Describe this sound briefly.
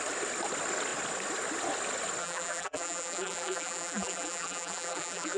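Shallow stream running fast over a pebble bed: a steady rush of water, with a constant thin high-pitched whine above it and a few faint clicks.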